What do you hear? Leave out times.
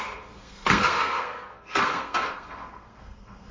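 Perforated metal scaffold planks being shifted and set down, giving about six sharp bangs and knocks, each ringing briefly.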